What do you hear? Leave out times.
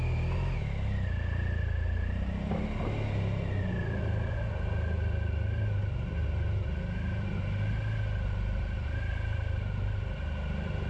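A small vehicle's motor running as it is ridden.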